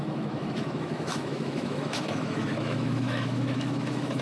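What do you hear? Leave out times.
Pickup truck engine running close by as it backs a boat trailer down a ramp.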